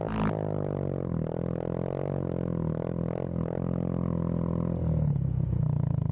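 Quad bike (ATV) engine running, its pitch rising and falling, then a louder, rougher running from about four and a half seconds in.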